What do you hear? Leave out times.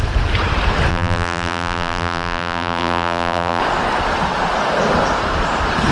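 River rapids rushing around a whitewater kayak, with wind buffeting the microphone.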